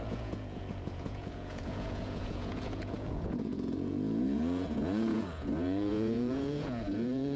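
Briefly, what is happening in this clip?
Yamaha YZ250X 250cc two-stroke single-cylinder dirt bike being ridden, its engine revving up and down as the throttle is worked.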